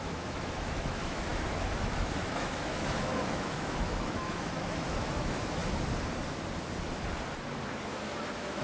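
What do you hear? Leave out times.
Motorboat under way: steady rush of wind and water.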